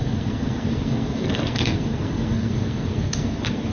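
Steady hum of a room air conditioner running, with a few light clicks and rustles from small plastic fragrance refills being handled, around the middle and once near the end.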